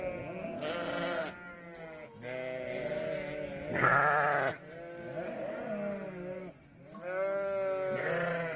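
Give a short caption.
A flock of ewes and young lambs bleating constantly, many overlapping calls of different pitches.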